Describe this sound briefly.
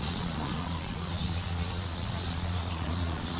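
Steady rain falling on leaves and gravel.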